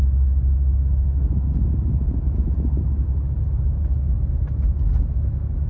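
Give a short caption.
2008 Chevrolet Corvette's V8 running steadily at low revs while cruising, heard from inside the cabin as a deep, even drone.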